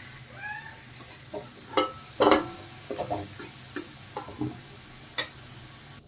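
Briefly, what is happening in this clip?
Mustard oil sizzling in a metal kadai as fried potato cubes are lifted out with a steel spatula, which clinks and scrapes against the pan several times.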